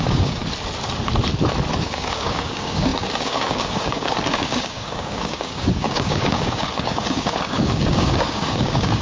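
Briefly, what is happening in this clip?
Mountain bike rolling down a rough forest trail: tyres crunching over dry leaves and stones, and the bike rattling and knocking over roots and bumps in a rush of noise.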